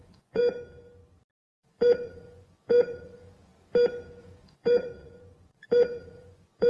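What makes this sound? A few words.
patient monitor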